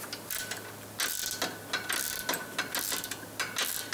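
Hand ratchet clicking in several short spells, starting about a second in, as it runs in a small bolt.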